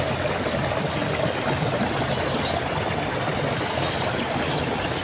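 Steady trickle of water running in a small concrete roadside irrigation ditch, with a faint high insect buzz.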